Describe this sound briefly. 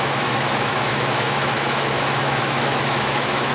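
Steady whir of room fans and an air conditioner running, with a constant low hum under an even rushing noise.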